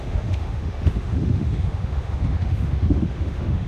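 Wind buffeting the microphone: an uneven low rumble that rises and falls in gusts.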